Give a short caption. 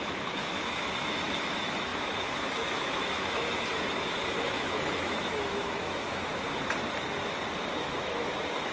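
Diesel multiple unit (Alstom Coradia LINT) running slowly past: steady running and rail noise.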